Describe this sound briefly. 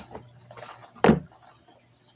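Hard plastic lure package being handled and opened: about four sharp clicks and snaps, with softer plastic crinkling between them.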